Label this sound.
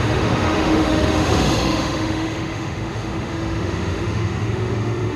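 train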